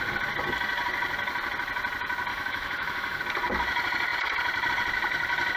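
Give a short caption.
Royal Enfield Himalayan's single-cylinder engine running steadily as the motorcycle rides slowly up a wet grass track.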